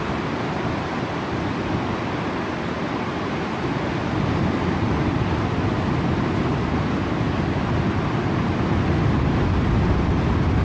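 Steady rushing noise of a fast-flowing river, mixed with wind on the microphone, growing a little louder and deeper about halfway through. No separate splashes stand out.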